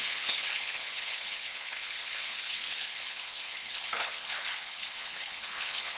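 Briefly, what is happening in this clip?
Minced garlic sizzling in hot olive oil in a wok, a steady high hiss.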